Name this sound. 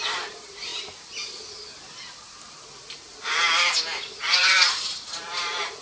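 crow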